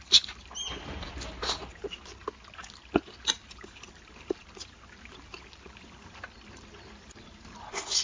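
Close-up eating sounds of fried instant noodles: wet chewing smacks and sharp mouth clicks, with a short noisy slurp about half a second in and a louder slurp near the end.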